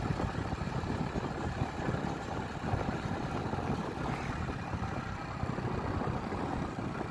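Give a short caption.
Motorcycle engine running steadily on the move, mixed with dense, even road and air noise.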